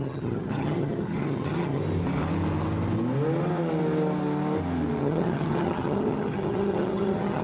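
Four-cylinder demolition derby cars' engines revving hard together, their pitch repeatedly rising and falling as the cars push against each other.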